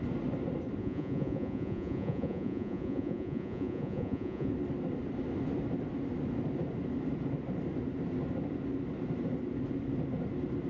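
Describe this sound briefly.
Seibu Railway electric commuter train running steadily, heard from inside the car: a continuous rumble of wheels on rail with clatter over the rail joints and a faint steady high whine.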